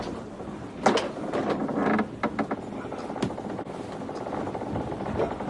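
Scattered creaks and clicks, with a louder knock about half a second in and another past the middle.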